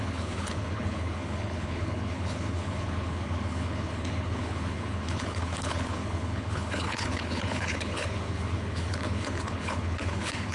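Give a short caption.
Hands handling a cardboard speaker box and a plastic-wrapped leaflet, with irregular scrapes, taps and rustles in clusters over a steady low hum.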